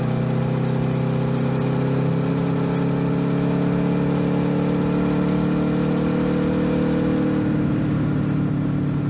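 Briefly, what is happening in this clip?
Honda VFR800F's V4 engine through an SC Project aftermarket exhaust, riding under way. The exhaust note climbs slowly as the bike gathers speed and drops in pitch at three upshifts.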